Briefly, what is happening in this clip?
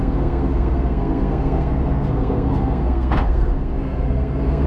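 Kubota tractor's diesel engine running steadily, heard from inside the closed cab.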